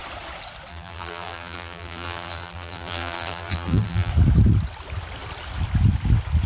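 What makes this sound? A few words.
water splashing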